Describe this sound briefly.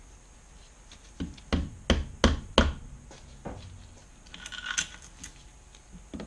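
Soft-faced mallet tapping the aluminium cylinder barrel of a Kawasaki KLR 650 single to loosen it from the crankcase, a string of sharp knocks coming in bursts, with a short scrape of metal parts in between.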